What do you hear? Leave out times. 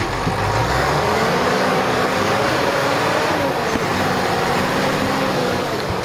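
John Deere cable skidder's diesel engine working hard as it digs out a stump with its front blade: the revs swell and drop back again and again.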